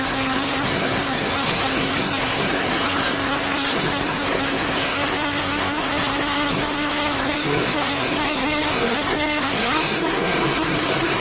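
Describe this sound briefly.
Great Planes Cosmic Wind RC model plane in flight, heard from on board: its OS 95V glow engine running steadily under loud rushing wind noise.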